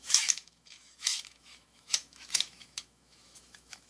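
Short clicks and scrapes of an antique baitcasting reel and a telescopic rod's grip being handled as the reel is fitted onto the rod, roughly one every half second, thinning to faint ticks near the end.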